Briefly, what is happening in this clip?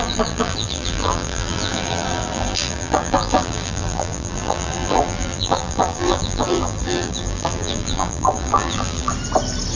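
A hen clucking in runs of short, quickly repeated calls, with her chicks cheeping.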